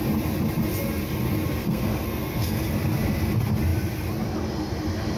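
Docklands Light Railway train running, heard from inside the carriage: a steady low rumble with a few short knocks, at about a half, one and a half and three and a half seconds in.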